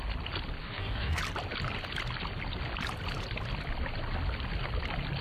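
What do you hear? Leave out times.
Underwater stream ambience: a steady low rumble of moving water, with a faint hiss above it.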